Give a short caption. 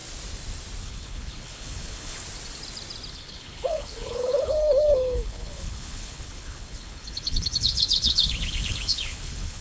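Birds calling over a steady low background noise.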